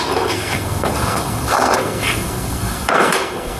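Hand-pumped hydraulic shop crane lifting one end of a steel stand holding two air compressors: a few irregular metallic clanks and knocks as the crane is pumped and the load shifts, the sharpest about two and a half seconds in.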